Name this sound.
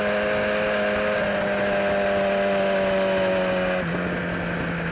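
motorcycle engine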